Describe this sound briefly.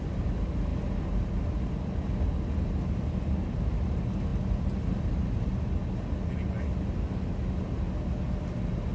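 Steady engine drone and road noise inside a tractor-trailer's cab cruising at highway speed.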